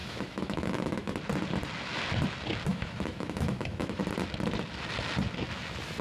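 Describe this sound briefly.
Fireworks display.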